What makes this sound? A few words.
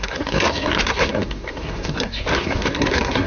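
clothing rustle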